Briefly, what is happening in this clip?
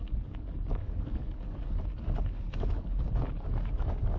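Mountain bike rolling along a gravel trail: tyres crunching and the bike rattling in a dense stream of irregular small clicks, over a constant low rumble of wind and vibration on the microphone.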